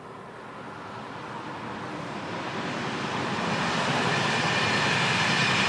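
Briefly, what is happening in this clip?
A train passing.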